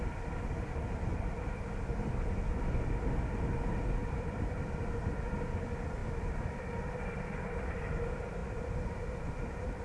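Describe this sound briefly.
Steam locomotive CFL 5519 hauling a train, heard from a distance as a steady low rumble with a few faint steady tones above it.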